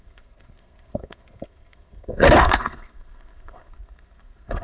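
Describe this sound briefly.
Sound picked up by an underwater camera under a kayak's hull.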